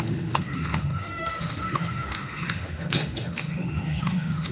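A puppy chewing a fresh pea pod: faint, irregular crunching clicks.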